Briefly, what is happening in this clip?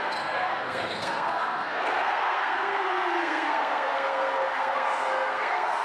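Live basketball game sound in a gym: a ball dribbled on a hardwood court with short sharp bounces over a chattering crowd.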